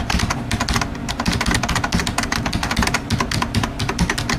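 Fast computer-keyboard typing: an unbroken run of irregular keystroke clicks, several a second.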